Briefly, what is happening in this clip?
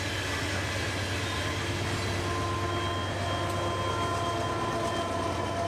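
Union Pacific coal train's hopper cars rolling past: steel wheels clattering on the rails.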